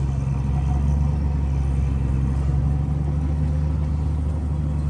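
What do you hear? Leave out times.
Komatsu D85 crawler bulldozer's diesel engine running steadily with a low hum.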